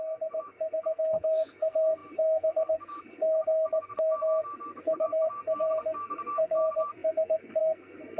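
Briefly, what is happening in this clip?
Morse code.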